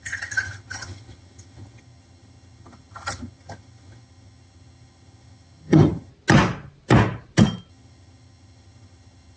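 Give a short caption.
Raw eggs being cracked.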